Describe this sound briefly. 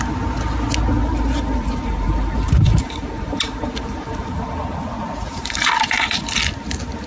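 Scissors snipping through the rubber skin of slime-filled stress balls, and the slime squishing as it is squeezed and pulled out: scattered short snips, cracks and squelches.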